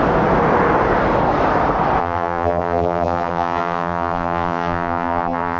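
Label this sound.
road traffic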